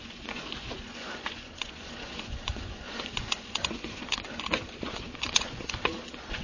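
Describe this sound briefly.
Mountain bike ridden over a bumpy dirt singletrack: irregular clicks and rattles from the bike's drivetrain and frame over the bumps, over a steady low rumble from tyre and wind on the microphone.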